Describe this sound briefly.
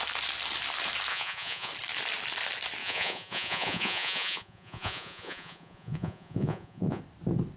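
Origami paper crinkling and rustling as it is folded.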